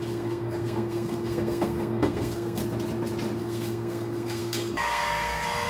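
A steady low hum with scattered clicks and one sharp knock about one and a half seconds in. About four and a half seconds in it cuts to a cordless stick vacuum cleaner running with an even whine.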